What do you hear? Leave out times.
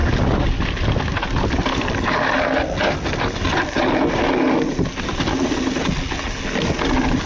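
Trek Slash 9.8 mountain bike descending a rocky dirt trail: tyres rolling over rock and loose gravel, with the chain and frame rattling in many small knocks throughout. Wind buffets the camera microphone.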